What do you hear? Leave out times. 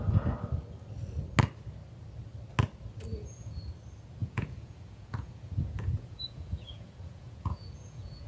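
A basketball bouncing on asphalt.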